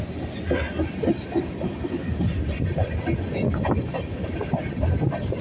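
Freight train of tank cars rolling past: a steady low rumble of steel wheels on rail, with irregular clicks and clacks.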